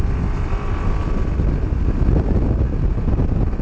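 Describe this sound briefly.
Two short beeps.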